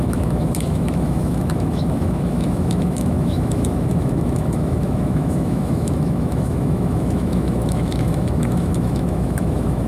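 Cats eating from food trays: small crunching clicks scattered irregularly over a steady low outdoor rumble.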